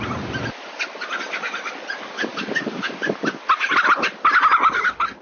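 Chirping animal calls, a quick run of short high notes with clicks between them, busiest and loudest about three and a half to five seconds in.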